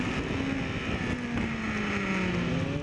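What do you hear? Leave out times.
Kawasaki ZX-6R inline-four engine heard from on board at racing speed.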